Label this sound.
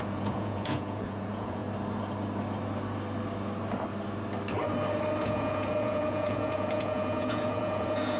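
metal lathe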